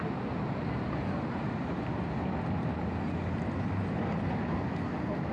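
Steady, even roar of city traffic and construction-site machinery, with no single event standing out.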